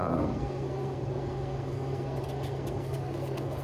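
A short hum of a woman's voice at the start, then a steady low hum underneath, with a few faint light clicks in the second half as the knife is worked out of its leather sheath.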